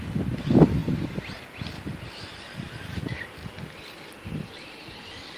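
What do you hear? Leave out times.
Electric RC buggy's brushless motor whining, rising and falling with throttle as it drives around a dirt track. The whine fades in and out with distance. There are scattered low thumps.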